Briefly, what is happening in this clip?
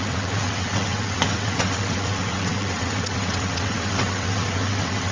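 Steady low machine hum in a kitchen, even in level throughout.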